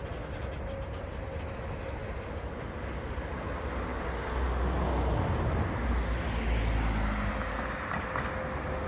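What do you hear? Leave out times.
Freight train of coal hopper cars rolling past.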